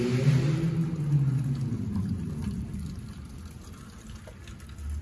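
A car driving past on a wet street: engine and tyre hiss loudest in the first second or so, then fading away.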